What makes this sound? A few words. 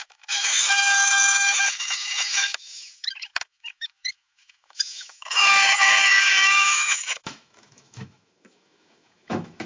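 power saw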